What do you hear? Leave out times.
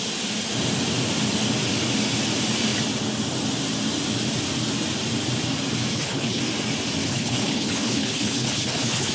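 N scale model trains running on Kato track: a steady whir of small motors and wheels on rail.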